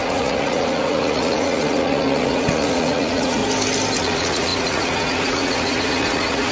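Small motor-driven model wheat thresher running steadily with a constant whine, a fast, even high-pitched ticking joining about halfway through.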